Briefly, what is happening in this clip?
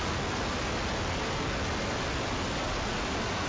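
A loud, unbroken wall of noise like static: the soundtracks of dozens of videos layered on top of one another until they blur into one hiss with no sound standing out.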